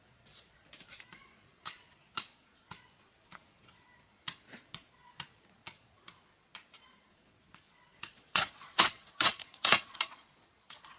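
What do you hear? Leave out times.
A metal hoe chopping and scraping into a stony dirt road, a run of sharp clinks and scrapes as the blade hits gravel and loose rock, coming in quick strings of strokes with short pauses between.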